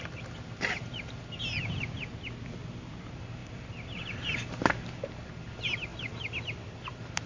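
Young chickens (Australorp and Cornish Cross chicks) peeping: short, high, falling peeps in quick little runs, coming and going. There are two short knocks, about a second in and near five seconds in.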